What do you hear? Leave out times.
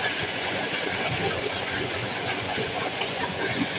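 Steady rush of water pouring into a concrete irrigation channel, with the faint slosh of a muddy mix being stirred by hand and stick in a plastic drum.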